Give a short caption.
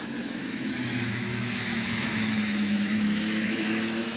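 Mini-truck race trucks' engines running at racing speed on the oval.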